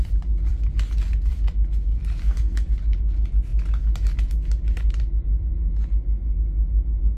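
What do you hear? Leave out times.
Steady low rumble of the ferry's engines heard in the cabin.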